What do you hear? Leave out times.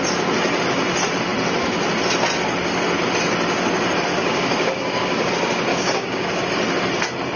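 Automatic paper straw packaging machine running, a steady, loud mechanical clatter.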